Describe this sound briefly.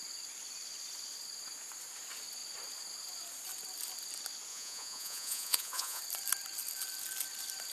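A steady chorus of insects: a high trill pulsing on and off at an even rate over a continuous higher buzz. Faint clicks and rustles come from jicama roots being handled.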